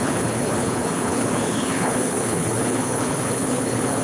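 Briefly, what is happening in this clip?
Six-colour MAN Roland 306 sheet-fed offset printing press running, a loud, even mechanical noise with a high hiss over it.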